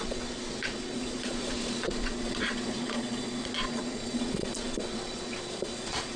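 Power cords and plastic equipment being handled and tucked into place, making scattered light clicks, taps and rustles, over a steady low hum.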